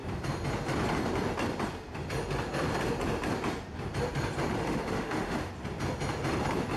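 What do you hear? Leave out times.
Norfolk Southern coal train's hopper cars rolling past, their steel wheels running on the rails.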